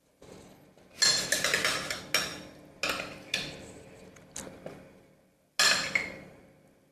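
China bowls and a porcelain spoon clinking and clattering against each other and a metal serving tray, in several separate bursts of sharp knocks with short ringing, the loudest about half a second in.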